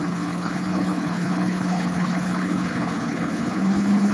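Toyota 4Runner's engine pulling steadily at low speed through a muddy water pit, rising in pitch about four seconds in as the throttle is opened, with water splashing around the wheels.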